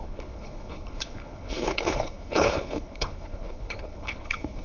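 A person chewing and biting food close to the microphone: wet chewing with small crunches and clicks, and two louder noisy bursts near the middle.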